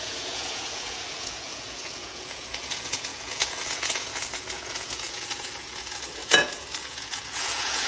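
Minced onions sizzling in hot fat in a pan, the sizzle starting suddenly as they are tipped in. A single sharp knock comes about two-thirds of the way through, and the sizzle gets louder near the end.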